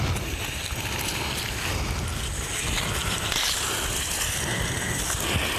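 Rainforest ambience: a steady hiss with a gusty low rumble on the microphone, as palm fronds are pushed aside and rustled.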